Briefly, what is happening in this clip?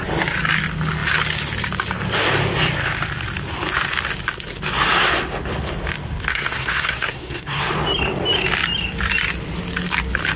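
Hands crushing and crumbling a dry, gritty block, with a continuous crackle and crunch as fine grit pours into a bucket.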